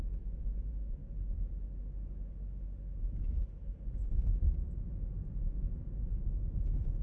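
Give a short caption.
Car rumble heard inside the cabin while driving at low speed: a steady low drone of engine and tyres on the road, with a few faint clicks here and there.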